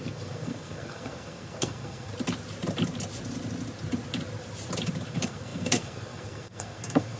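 Keystrokes on the ASUS ROG Zephyrus G14 laptop's keyboard, faint and irregular, a few taps a second, as code is typed.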